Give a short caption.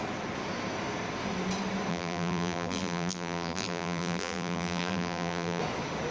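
A metal spoon clinking and scraping against a stainless steel bowl and a ceramic plate in scattered clicks, over steady kitchen background noise and a low hum that steps up and down in pitch.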